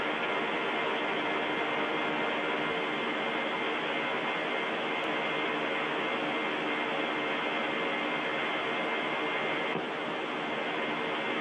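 Steady hiss of an open air-to-ground radio channel from the Soyuz cabin, with faint steady hum underneath and a single click about nine and a half seconds in.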